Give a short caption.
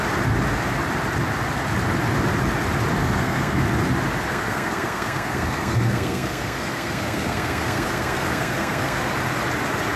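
Heavy downpour: a steady, even hiss of rain pounding on the street and parked cars.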